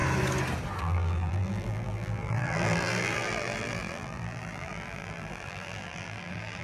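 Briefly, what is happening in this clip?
Engine of a big lifted pickup on giant tyres revving hard under load as it climbs over a car.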